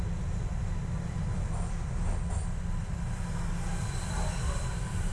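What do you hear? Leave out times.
TTC Line 1 Yonge subway train running through the tunnel, heard from inside the car: a loud, steady low rumble of wheels on rail.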